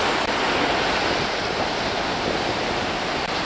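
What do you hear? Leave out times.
Ocean surf washing onto a sandy beach: a steady, even rushing noise.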